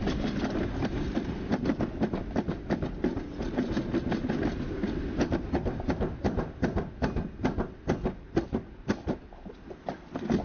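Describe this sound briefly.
Alpine coaster sled running along its steel track: a steady rattling clatter of the wheels on the rails.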